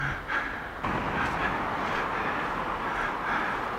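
Steady sea surf: the incoming tide's waves washing onto a sandy beach, an even rushing wash that sets in about a second in.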